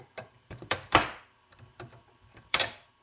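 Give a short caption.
Diagonal cutters snipping through the thin nickel bus bars on a lithium battery pack.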